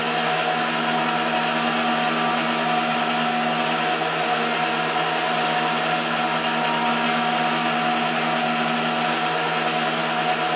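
MDF rose engine lathe running a motor-driven reciprocating cut, a steady motor hum and whine with no change in pitch.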